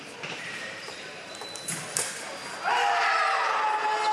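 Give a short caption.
Sharp knocks of fencers' footwork and blades.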